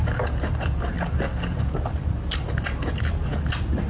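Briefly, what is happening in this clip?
Close-up eating sounds of glass noodles in hot and sour broth: chewing and sharp little clicks.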